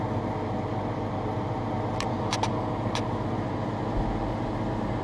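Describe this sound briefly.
Steady mechanical hum with a few light clicks and taps now and then.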